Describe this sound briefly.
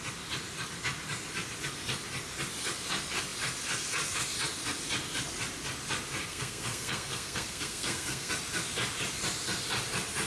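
Steam locomotive working, a quick even rhythm of exhaust beats over a hiss of steam, growing steadily louder as it approaches.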